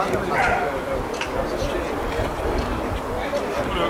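A dog barks once, sharply, a little over half a second in, over a background of people talking.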